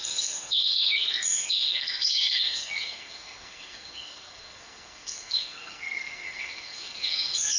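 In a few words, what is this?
songbird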